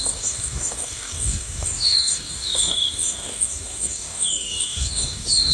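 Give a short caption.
Small birds calling.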